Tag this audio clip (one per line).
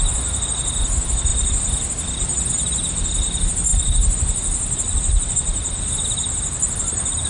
ambiance
ambience
ambient
atmosphere
background
birds
crickets
farm
field
field-recording
hilltop
nature
NewZealand
soundscape
Waitomo